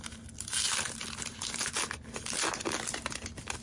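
A Garbage Pail Kids trading card pack wrapper being torn open and crinkled by hand, a run of irregular crackles, the loudest about two and a half seconds in.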